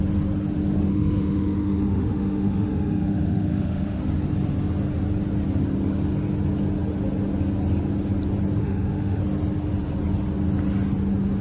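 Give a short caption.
Sugarcane juice vending machine running with a steady, even mechanical hum.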